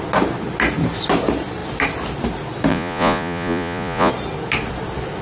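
A plastic spoon knocks and scrapes against a pan while stirring vegetables into a thick white sauce. It makes about eight sharp clicks at uneven intervals, roughly half a second apart.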